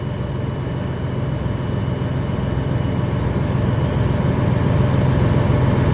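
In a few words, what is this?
fire engine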